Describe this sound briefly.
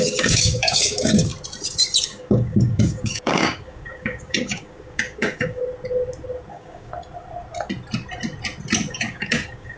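An electric clothes iron being taken apart with a screwdriver on a wooden bench: irregular metallic clicks, clinks and knocks as screws are turned and the metal cover and parts are handled.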